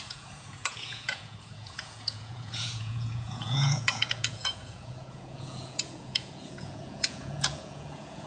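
Wrench clinking against the metal nuts and fittings of a three-cylinder diesel tractor's fuel injector lines as they are tightened back up after bleeding the air out, a scatter of sharp clicks. A faint low hum runs under the middle part.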